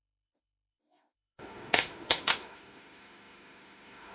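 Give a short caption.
Sharp plastic snaps and crackles of a candy wrapper being torn open by hand: a single loud snap.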